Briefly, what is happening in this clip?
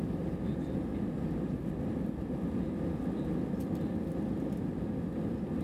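Steady cabin noise inside an Airbus A320 taxiing on the ground: the jet engines running at low power with a deep, even hum and faint steady whining tones above it.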